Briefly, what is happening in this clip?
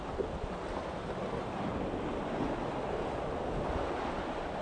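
Sea waves washing against a breakwater of concrete blocks, with wind buffeting the microphone; the rush swells and eases slowly.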